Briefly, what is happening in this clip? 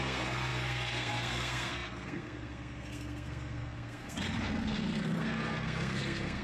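A 200-ton hydraulic scrap metal baler at work: its hydraulic power pack hums steadily, with sharp metal clanks as the lid closes on the scrap.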